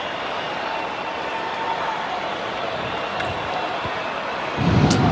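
Steady background murmur of a hockey arena crowd, swelling a little near the end, with one brief click.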